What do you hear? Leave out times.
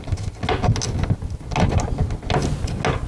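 Hands working plastic clips and a wire connector free inside an opened LCD TV: about eight sharp clicks and knocks at uneven intervals, with rustling of cables between them.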